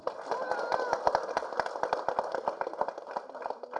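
Audience applauding: many scattered hand claps running through the pause, with crowd voices faintly underneath.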